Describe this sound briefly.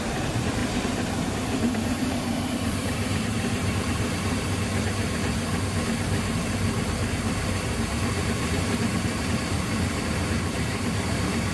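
Johnson horizontal band saw running and cutting through a metal tube: a steady motor hum and blade rasp.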